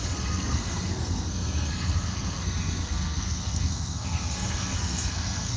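Steady outdoor background noise: a low rumble under an even hiss, with faint high chirps.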